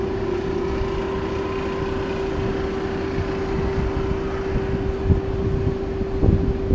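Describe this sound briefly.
SNCF regional electric multiple unit pulling slowly into a station, with a steady electric hum throughout.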